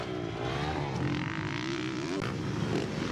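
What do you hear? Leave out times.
Several dirt bikes running on a motocross track, their engines revving up and down as they ride.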